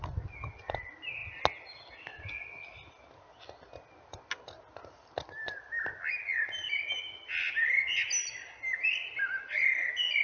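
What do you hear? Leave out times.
Common blackbird singing.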